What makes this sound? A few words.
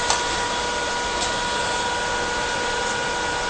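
background noise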